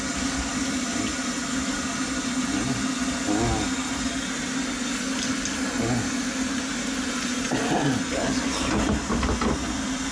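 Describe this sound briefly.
Handheld motorized drain-cleaning machine running with a steady hum, turning its cable through a kitchen sink drain line clogged with grease.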